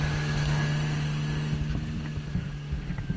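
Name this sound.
truck engine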